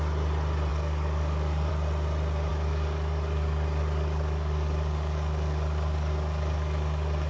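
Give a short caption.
Bobcat skid-steer loader's engine running steadily at a low, even hum while the loader tips its bucket to dump asphalt.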